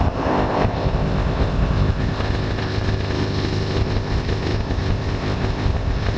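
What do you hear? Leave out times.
KTM 690 Duke's single-cylinder engine running steadily through an Akrapovic slip-on exhaust with the catalytic converter bypassed, as the bike cruises on the road, with wind noise over the camera.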